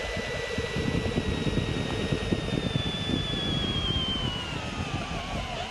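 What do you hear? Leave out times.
Flex cordless brushless hammer drill in drill mode on its lowest speed, boring a large auger bit into a hardwood stump with its chuck gripping by only two jaws. A steady motor whine runs over the crackle of the bit cutting wood.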